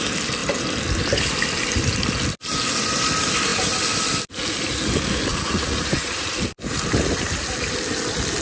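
Salmon fillets sizzling steadily in hot oil in a frying pan, broken by three brief dropouts.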